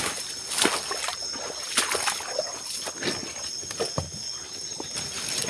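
Footsteps pushing through wet swamp undergrowth, uneven steps with sloshing and rustling, over a steady high-pitched insect chorus.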